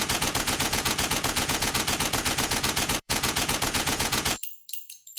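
Rapid automatic gunfire, machine-gun style, at about nine shots a second, with a brief break about two and a half seconds in, stopping abruptly well before the end; a few faint ticks follow.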